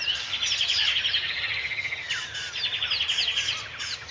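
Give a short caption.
Many small birds chirping and twittering together, a dense chorus of quick repeated chirps and trills.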